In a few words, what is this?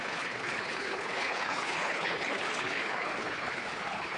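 applause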